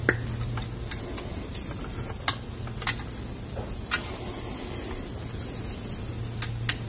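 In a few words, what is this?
cable tie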